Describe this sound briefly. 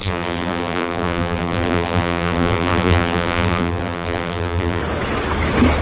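Wind buffeting the microphone over the steady wash of sea waves against the rocky shore.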